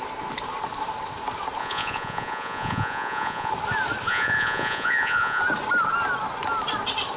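A steady high-pitched insect drone, with a run of short chirping calls from small animals starting about three seconds in, the loudest shortly before the end.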